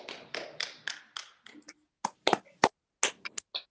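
Close handling noise on the recording device: a quick, irregular run of taps and knocks as hands grip and adjust it, with a few sharper, louder knocks in the second half.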